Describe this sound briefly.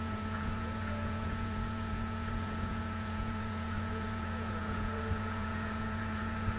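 Steady electrical hum made of several constant tones.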